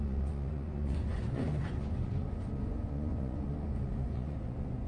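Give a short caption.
MAZ-215 articulated city bus heard from inside the cabin while driving.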